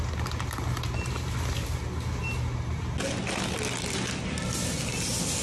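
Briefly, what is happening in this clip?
Plastic snack bags crinkling as they are picked up and handled, in short crackly bursts, over a steady low hum.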